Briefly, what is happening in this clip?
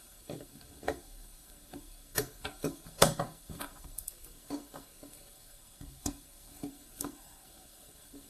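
Thin metal pick and tweezers scraping and clicking against a glued circuit board and the walnut case as the board is pried loose, in irregular small ticks and scrapes.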